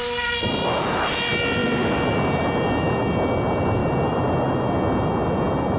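Electric RC plane's motor and propeller running at a steady high whine after spooling up. Under half a second in, a loud rush of wind noise comes in and stays over the whine.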